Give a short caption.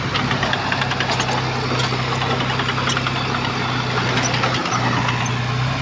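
Bulldozer's diesel engine running steadily.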